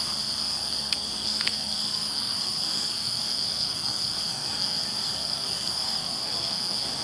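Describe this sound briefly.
Steady chorus of insects such as crickets, a continuous high-pitched trilling in the woods, with a couple of faint clicks.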